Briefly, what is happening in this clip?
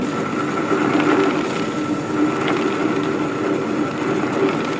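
TSB 20 metal lathe running while the tool cuts bronze stock: a steady machine whine under the scraping of the cut and falling chips.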